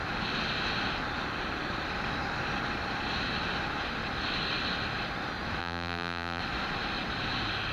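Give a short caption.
Steady wind rush and road noise from a vehicle driving along a road, with a low engine hum underneath.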